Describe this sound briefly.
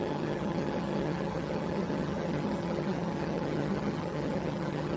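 Steady low electrical and mechanical hum from a powered-on Biglia B 750 CNC lathe standing idle with its spindle not turning.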